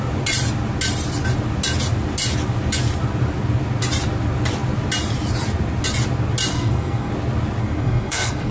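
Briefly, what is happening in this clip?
Metal spatula stir-frying vegetables and shrimp in a stainless steel wok, knocking and scraping against the pan about a dozen times.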